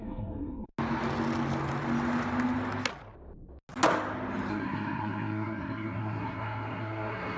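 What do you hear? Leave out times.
Skateboard on concrete.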